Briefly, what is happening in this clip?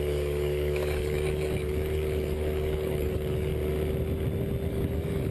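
Joyner dune buggy's engine, fitted with a Weber 45 DCOE carburettor and a big tube header, running hard while driving over sand dunes, heard from on board.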